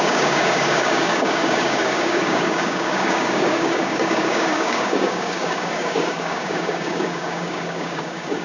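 Water rushing and splashing along the hull of a small powerboat under way at low speed, with the boat's engine running low underneath. The overall sound eases off gradually.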